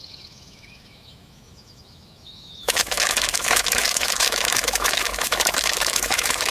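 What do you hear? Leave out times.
Plastic spice packets of peppercorns crinkling and rustling as they are handled and torn open.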